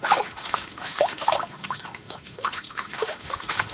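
Water in a tub splashing and dribbling as a hand swishes a small plastic toy through it, with irregular little splashes and plops.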